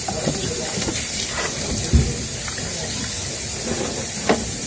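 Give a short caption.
Steady hiss of gas escaping through a red charging hose attached to the service valve of a split-type air conditioner's outdoor unit, running on without a break, with a few light knocks of hands on the fittings.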